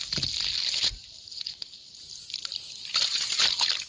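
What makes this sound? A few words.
water slosh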